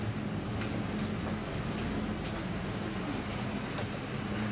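Steady low mechanical hum of indoor machinery, with a few faint clicks.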